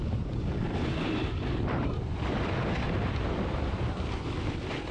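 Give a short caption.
Wind buffeting a helmet-mounted GoPro's microphone at around 17 to 21 mph.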